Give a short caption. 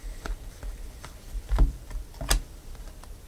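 Trading cards being flipped through and set down one at a time, making light, irregular clicks and taps.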